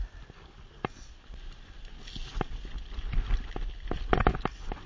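A mountain bike rattling over a rocky, wet trail: irregular knocks and clicks from the tyres hitting stones and the bike's parts shaking, over a low rumble. A burst of closely spaced knocks comes about four and a half seconds in.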